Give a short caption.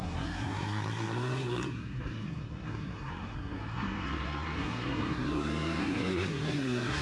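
Dirt bike engines revving hard as riders pass close by, the pitch rising and falling with throttle and gear changes.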